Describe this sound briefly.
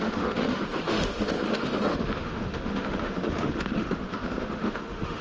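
Mountain bike riding over a rough off-road trail: tyres crunching on stones and the bike rattling, with many sharp knocks and wind rumbling on the microphone.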